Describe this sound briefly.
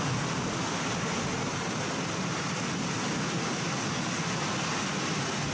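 Freight train of open coal wagons and self-discharging wagons rolling past on the rails: a steady, even noise of wheels on track.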